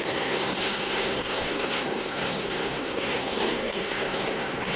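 Metal spatula scraping and clinking against a steel kadai while vegetables are stirred, over a steady sizzle of frying in oil. The clinks come irregularly every half second or so, the sharpest about four seconds in.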